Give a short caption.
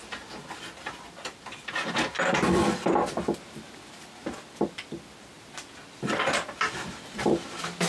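Pieces of wood and clamps being handled on a workbench: scattered knocks and clicks, with a couple of brief rubbing or sliding sounds.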